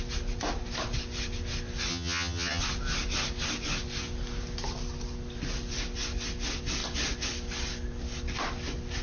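A round wax brush scrubbing soft wax into a rough textured painted frame in quick back-and-forth strokes, a steady scratchy rubbing with a couple of light knocks, the loudest near the end.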